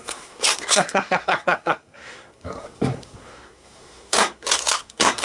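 ASG SPAS-12 spring-powered airsoft shotgun being pump-cycled and fired rapidly: a quick string of sharp plastic clacks and snaps, a short pause, then another fast string from about four seconds in.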